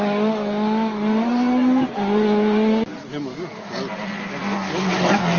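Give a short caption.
Rally car engines revving hard, pitch rising and falling with each gear change and lift.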